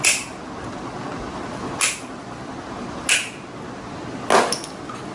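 Yellow-handled cable cutters snipping through electrical wire: four sharp snips, a second or more apart.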